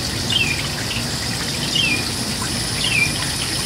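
A small songbird giving short downward-sliding chirps, three in all, about a second apart, over a steady high hiss.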